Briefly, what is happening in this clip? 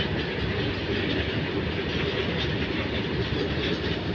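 Train wheels rolling on rails: a steady rumble of a moving train.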